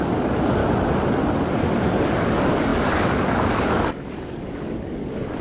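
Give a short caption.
Sea waves washing, with wind buffeting the microphone.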